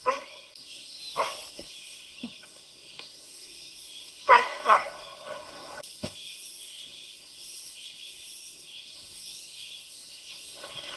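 Steady high-pitched insect chorus. Over it come a few short, sharp sounds, the loudest a pair about four and a half seconds in. Near the end a plastic tarp rustles as it is pulled and tied to a tree.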